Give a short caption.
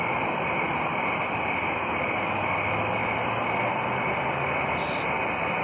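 Male jumping bush cricket singing close up.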